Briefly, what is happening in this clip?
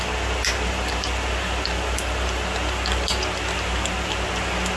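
Cat crunching dry kibble: scattered small crunchy clicks.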